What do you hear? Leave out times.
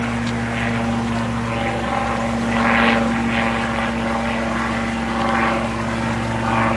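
Piper L-4 Grasshopper's small four-cylinder Continental engine and propeller running as a steady drone on approach to land, the pitch shifting slightly a few times.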